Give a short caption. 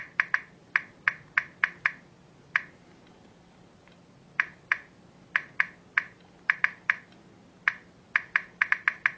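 Key-press clicks of a touchscreen phone's on-screen keyboard.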